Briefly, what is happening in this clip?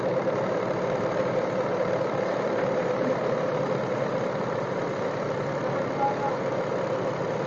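Tractor-driven wheat thresher running steadily under load.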